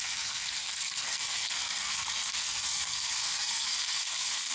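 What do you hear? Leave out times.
Masala-coated whole fish shallow-frying in oil on a dosa griddle: a steady, dense sizzle.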